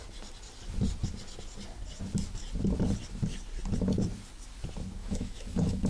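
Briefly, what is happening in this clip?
Someone writing by hand on a writing surface: short, irregular runs of scratchy strokes with brief pauses between them.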